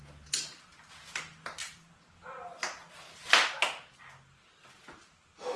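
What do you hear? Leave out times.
Scattered metal knocks and clunks as a Yamaha Kodiak 700 ATV engine is worked out of its frame by hand.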